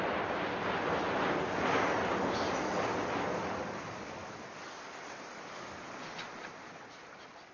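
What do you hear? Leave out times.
Sea surf.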